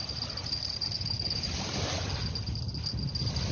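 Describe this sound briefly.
Small waves lapping and washing on a sandy shore, a steady watery wash that swells louder now and then, over a low rumble. A thin, steady high-pitched tone runs underneath.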